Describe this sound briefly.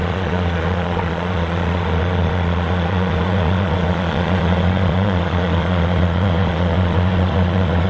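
Fendt 828 tractor's diesel engine running steadily under load while pulling a plough, with a deep even hum that grows gradually louder.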